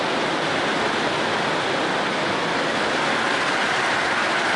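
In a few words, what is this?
rain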